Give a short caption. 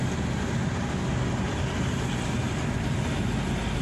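Steady engine drone and road noise inside the cabin of a Hino RK8 R235-engined coach cruising at highway speed.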